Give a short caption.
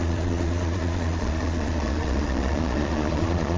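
CSX freight train passing: the diesel locomotives' steady low engine drone grows as they approach and go by.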